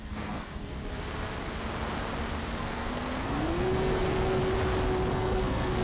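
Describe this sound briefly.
ParkZone Corsair RC plane's electric motor and propeller heard from an onboard camera in flight: a steady whine over loud rushing air noise.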